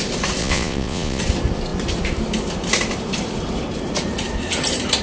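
Light, scattered clinks of cutlery on dishes at irregular intervals, over a steady background noise.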